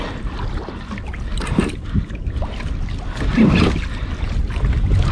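Water sloshing against a kayak's hull, with wind rumbling on the microphone and scattered small knocks. A brief louder sound about two-thirds of the way through.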